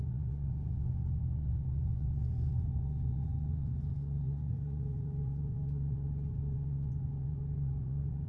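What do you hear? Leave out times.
Bangkok BTS Skytrain electric metro train running along the elevated track, heard from inside the car: a steady low rumble and hum with a faint steady motor tone above it.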